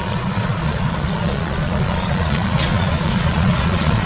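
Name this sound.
vehicle engine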